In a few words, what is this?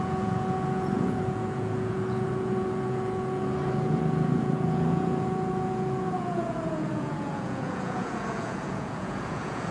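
motor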